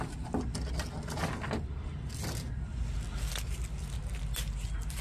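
Small dry twigs being handled, giving scattered light clicks and knocks, with one sharper click near the end, over a steady low rumble.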